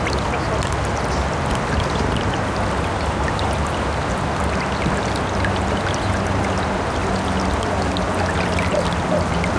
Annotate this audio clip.
20211010 RiuBesòsLleraIlla Traffic Nature Water Nice Pleasant Quiet
Urban Ambience Recording at Besòs River by the riverbank, in front of the island, Barcelona, October 2021. Using a Zoom H-1 Recorder.
Nature, Nice, Pleasant, Quiet, Traffic, Water